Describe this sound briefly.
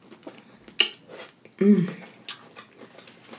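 Close-miked eating of boiled shrimp and crawfish: mouth sounds of sucking and chewing.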